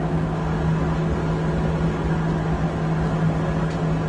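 PowerXL air fryer oven running near the end of its cooking cycle: the convection fan blowing with a steady hum.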